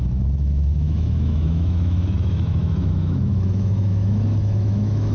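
Nissan Hardbody pickup's engine revving while it is stuck in deep mud, its pitch rising and falling, then held steadier near the end.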